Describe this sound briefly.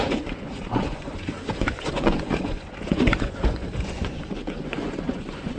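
2020 Norco Sight mountain bike descending a dirt trail: tyres rolling over dirt, rocks and roots, with a constant clatter of rattles and knocks from the bike and a rumble of wind and ground noise.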